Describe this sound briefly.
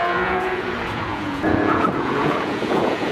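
Nissan 370Z's V6 engine with an aftermarket Y-pipe revving hard as the car accelerates.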